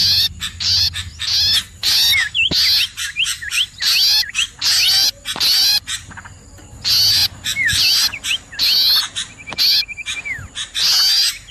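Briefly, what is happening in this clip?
Bird-trapping lure recording of noisy small songbirds.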